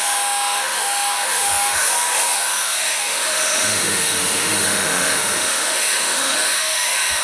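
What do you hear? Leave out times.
Cordless electric pet clippers running steadily as they shear a long-haired cat's matted coat, a steady motor buzz.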